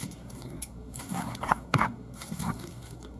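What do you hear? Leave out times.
Fork pulling apart tender braised beef: a handful of short, soft, wet tearing and scraping sounds, spaced out irregularly.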